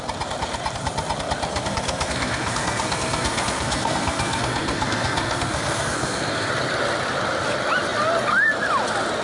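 Ride-on scale steam-outline Pacific locomotive and its riding cars rolling past on the track with a rapid, even beat, growing louder as it comes by and then easing. A few short high gliding sounds near the end.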